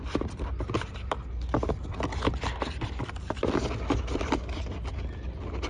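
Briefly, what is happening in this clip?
Paper packaging of the MacBook Pro box being handled: crinkling, scraping and tearing as the charging cable is worked out of its paper tray and its paper wrap band is torn off. The sound is an irregular run of clicks and rustles.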